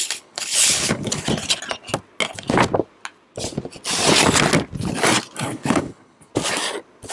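Stiff panels of a monitor organizer kit, hard cardboard printed to look like wood, scraping and knocking against each other as they are handled and sorted. The sound comes as a run of short scrapes and clacks.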